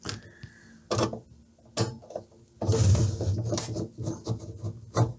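A screwdriver turning out the screws that hold an amplifier's metal lid, with scattered clicks and knocks of the tool against the case and a longer grating stretch about two and a half seconds in.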